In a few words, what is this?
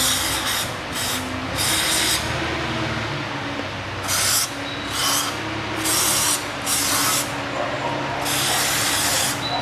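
aerosol spray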